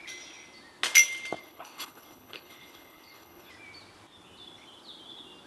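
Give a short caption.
Disc golf putts striking the chains of a metal basket.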